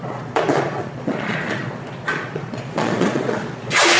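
Off-camera rummaging among stored hobby boxes: a series of separate knocks and scrapes, with a loud slam about four seconds in.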